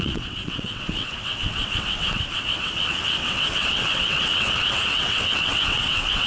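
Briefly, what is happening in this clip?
A chorus of frogs calling in a steady, fast-pulsing trill, over strong wind buffeting the microphone in low gusts.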